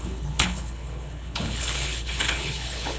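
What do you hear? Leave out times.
A cloth scrubbing a wooden door, with a rubbing hiss and several sharp knocks against the wood.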